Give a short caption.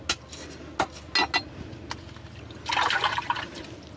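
Cleaver knocking against a wooden block as vegetables are chopped: about a dozen sharp, irregular knocks.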